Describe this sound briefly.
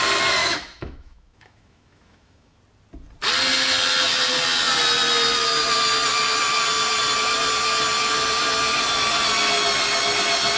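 SKIL 4V cordless drill driving 3-inch construction screws into wood.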